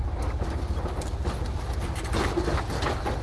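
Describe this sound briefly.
KrAZ 6x6 army truck's diesel engine running steadily under load while towing a crawler tractor.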